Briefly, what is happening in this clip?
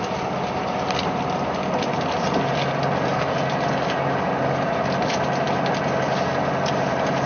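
Cabin noise of a KiHa 183 series diesel express railcar under way: the diesel engine's steady drone and the rumble of wheels on rail, with scattered clicks and knocks.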